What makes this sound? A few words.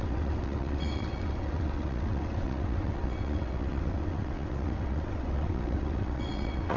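rumble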